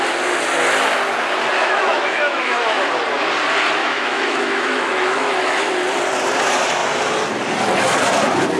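Dirt-track modified race cars running laps, their engines rising and falling in pitch as they rev through the turns and pass by.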